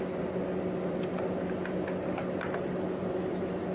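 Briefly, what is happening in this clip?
Keys being typed on a computer keyboard: a dozen or so separate, irregular keystrokes as a console command is entered. A steady low hum runs underneath.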